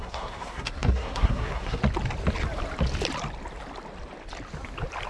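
Sea kayak being paddled on calm seawater: irregular splashes and drips of water from the paddle and hull, over a fluctuating low rumble of wind on the microphone.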